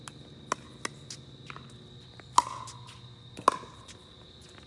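A pickleball rally: the sharp pops of paddles striking a hollow plastic pickleball, two loud hits about a second apart near the middle, with fainter taps between.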